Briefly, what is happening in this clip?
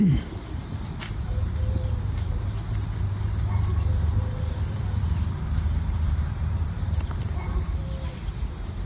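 Steady high-pitched insect chorus, several constant shrill tones held without a break, over a low rumble.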